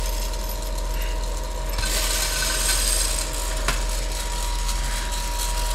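Roest L100 Plus sample coffee roaster running with a steady hum and a faint two-note whine while a batch of green coffee beans is charged into it. About two seconds in, a brighter rushing noise of the beans going in and tumbling starts and holds, and there is a single sharp click near four seconds.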